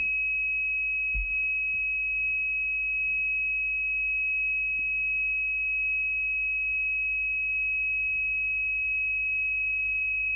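A single steady, high-pitched pure tone, held without change.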